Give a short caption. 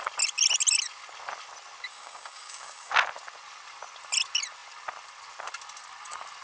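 A sheet of paper being folded and creased by hand on a wooden table: irregular rustles and crinkles, with a few sharper crackles where a fold is pressed down.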